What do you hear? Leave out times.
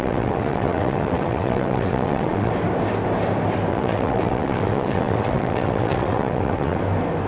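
AAV-7A1 amphibious assault vehicle's diesel engine running steadily while the tracked vehicle drives slowly across a steel deck.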